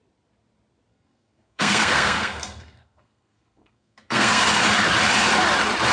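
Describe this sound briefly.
Food processor grinding Oreo cookies to fine crumbs.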